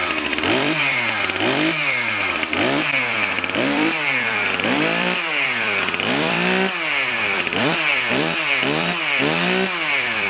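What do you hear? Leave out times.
Stihl two-stroke chainsaw revved hard over and over.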